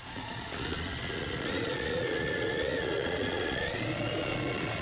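Power drill boring into the mitred corner of a wooden frame, its motor running under load with a steady whir whose pitch wavers slightly as the bit cuts. It builds up over the first second.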